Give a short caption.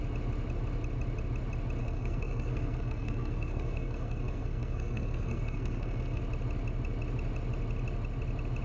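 Diesel engine of a New Flyer D40-LF transit bus idling, a steady low hum heard from inside the passenger cabin.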